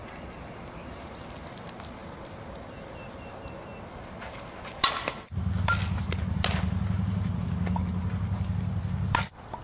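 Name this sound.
softball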